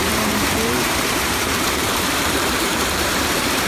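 Small waterfall cascading over rocks: a steady, even rush of water.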